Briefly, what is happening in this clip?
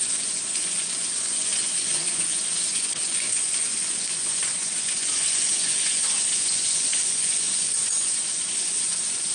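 Chicken drumsticks sizzling in hot oil in a stainless steel pan with garlic, chili and spring onion, a steady hiss with scattered crackles as the chicken is browned. A few sharper clicks come from tongs turning the pieces in the pan.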